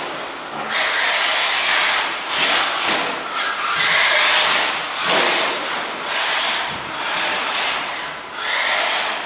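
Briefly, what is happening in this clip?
1/8-scale Bergonzoni R1 electric buggy with a brushless motor driving on a loose dirt track: a rough, scrabbling noise of the drivetrain and tyres on dirt that swells and fades as it accelerates, brakes and passes. It is loudest about half-way through.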